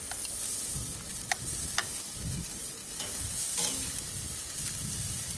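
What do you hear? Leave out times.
Parsley-garlic-marinated turkey medallions sizzling steadily on a hot gas grill's grate as more pieces are laid on.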